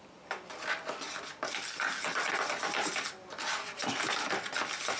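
A plastic spoon stirring and scraping a thick paste of acrylic paint and fine pumice gel in a plastic container. The strokes are irregular, starting about half a second in, with a brief pause a little past three seconds.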